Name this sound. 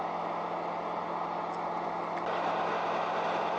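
bulldozer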